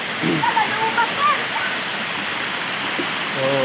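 Waterfall pouring onto rock close by: a steady, unbroken rush of water.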